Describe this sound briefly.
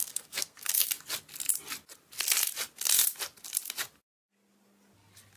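Hands squeezing and kneading slime, with dense wet crackling and popping.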